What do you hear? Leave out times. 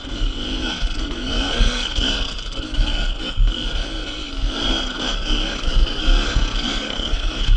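Enduro motorcycle engine revving up and down in pitch as the bike climbs over rough, rocky ground, with clattering and a low rumble of wind on a helmet-mounted microphone.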